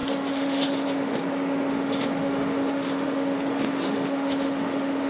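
Scattered small clicks and taps from a small aluminium camera quick-release clamp and its base plate being handled and fitted back together by hand, over a steady low background hum.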